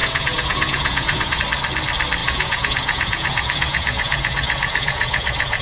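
Mini washing machine for makeup sponges running, its small electric motor humming with a rapid, even pulse as it churns a makeup sponge in soapy water.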